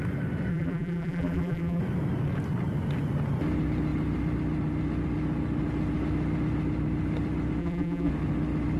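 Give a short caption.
A motor vehicle engine running steadily and close by.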